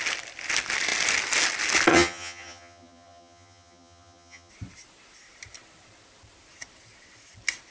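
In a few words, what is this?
packaging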